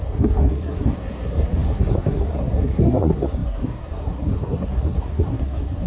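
Wind buffeting the microphone: a steady low rumble, with stronger gusts about half a second in and about three seconds in.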